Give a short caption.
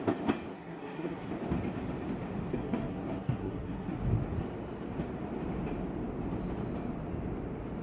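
R62A subway train running on steel rails, its wheels clattering over the rail joints with scattered sharp clicks.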